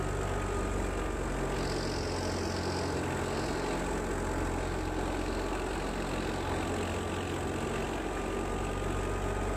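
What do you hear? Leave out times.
Tractor-driven wheat thresher running at speed, its drum and belt-driven pulleys loaded with wheat straw.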